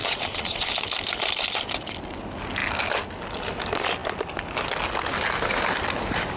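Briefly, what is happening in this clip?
Hands rummaging in a hard plastic lure box.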